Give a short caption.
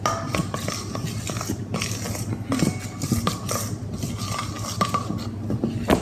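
A spoon stirring glue and shaving-cream slime mixture in a stainless steel mixing bowl, with scattered clinks and scrapes of metal on metal.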